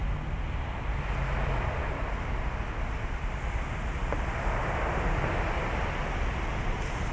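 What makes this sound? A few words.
ocean waves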